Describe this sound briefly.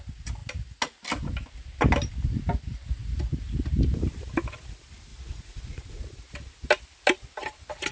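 Irregular sharp knocks like chopping strikes.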